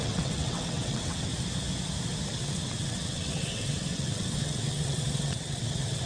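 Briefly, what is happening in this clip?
A distant engine passing.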